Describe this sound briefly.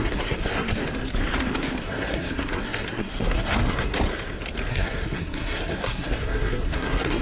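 Electric mountain bike riding a dirt trail: tyres rolling on the ground and the bike rattling over bumps, with frequent sharp knocks and a low rumble that swells now and then.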